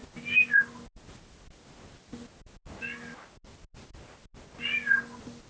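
Three faint, short animal calls, each sliding down in pitch, about two seconds apart.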